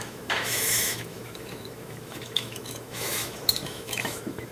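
Two men eating jjapaghetti black-bean noodles: two airy slurps, about half a second in and again past three seconds, with chewing and a few light clicks of utensils against bowls.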